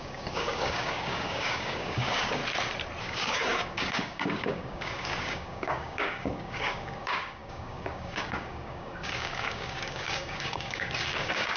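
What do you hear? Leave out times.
A cardboard box being cut open: a blade slicing through packing tape and cardboard, the box crackling and creaking in a run of sharp scratches and clicks.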